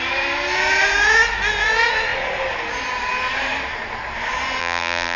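Several RC racing motorcycles running on the circuit, their motors whining with several overlapping pitches that rise and fall as the bikes accelerate and slow through the corners.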